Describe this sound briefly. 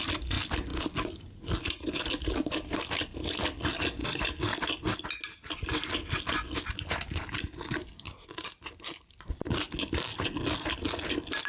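Close-miked eating.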